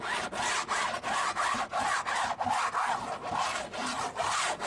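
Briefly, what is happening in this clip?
A sponge scrubbing wet paint back and forth across a white painting surface in quick, rhythmic rubbing strokes.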